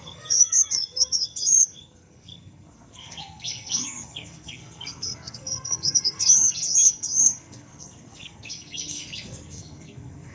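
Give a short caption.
Female kolibri wulung (sunbird) calling.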